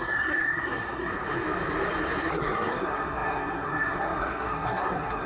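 Tram running on its rails through a narrow walled cutting into a tunnel: steady rolling noise of wheels on track, close walls throwing the sound back, with a brief high wheel squeal under a second in.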